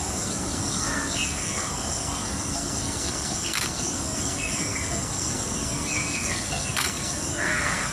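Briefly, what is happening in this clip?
Outdoor nature ambience: assorted bird calls and chirps over a steady high-pitched insect drone, with a few sharp clicks scattered through it.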